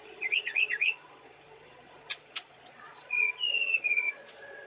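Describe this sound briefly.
Brown-chested jungle flycatcher singing: short chirps and clear whistled notes in scattered phrases, some sliding down in pitch.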